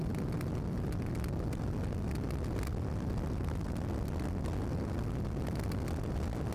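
A Skater powerboat's Chief Custom engines running flat out at full throttle, a loud, steady, deep drone with no change in pitch. Wind buffets the microphone with short crackles throughout.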